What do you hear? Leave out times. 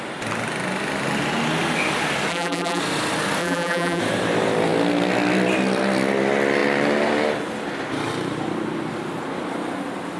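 Street traffic on a busy city avenue: steady road noise with motor vehicles passing.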